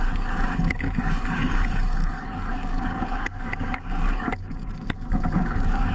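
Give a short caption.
Mountain bike riding downhill on a snowy track, heard through a bike-mounted camera: a loud, continuous rushing and rumbling of wind on the microphone and the knobby tyres on the snow, rising and falling with the terrain.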